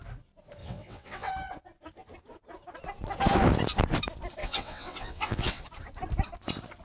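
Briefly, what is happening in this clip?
Chickens clucking and calling in a mixed backyard flock.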